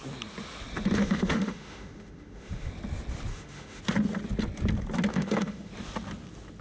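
A knife cutting bait on a hard, wet surface: two spells of sharp chopping and handling noise, one about half a second in and another around three and a half seconds in.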